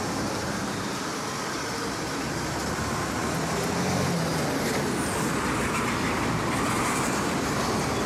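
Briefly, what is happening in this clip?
City street traffic: cars and other motor vehicles running and passing on the road alongside, a steady rumble with engine hum that grows gradually louder.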